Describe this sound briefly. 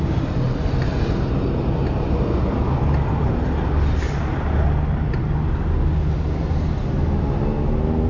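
Motor vehicles running on the road.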